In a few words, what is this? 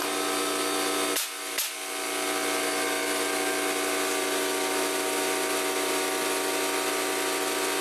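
nail gun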